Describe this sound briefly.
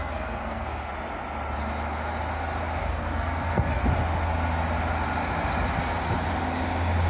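Two coupled diesel multiple units, a Class 156 leading and a Class 158 behind, pulling away and passing close by: a steady low engine drone under wheel and rail rumble that grows steadily louder as the units gather speed.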